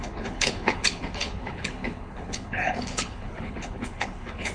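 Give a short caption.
Close-up eating sounds.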